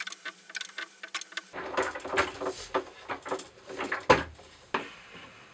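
Irregular taps, knocks and scrapes of a benchtop drill press being handled and shifted on the wooden top of a scissor lifting table, with a louder thump about three and a half seconds in and a sharp click a second later.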